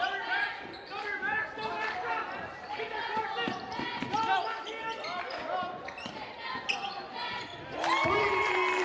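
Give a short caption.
Basketball bouncing on a hardwood gym floor around a free throw.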